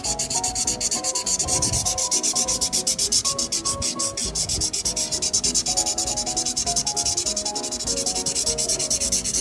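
Pink magic marker pen scribbling back and forth fast over a magic-pen colouring page, a steady scratchy rubbing of pen tip on paper.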